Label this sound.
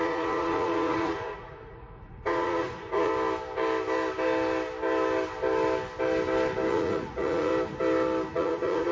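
train horn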